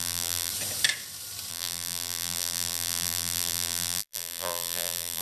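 Chopped green asparagus sizzling as it sautés in butter in a dark frying pan, with a wooden spatula clicking against the pan a few times as it is stirred. The sound cuts out for an instant partway through.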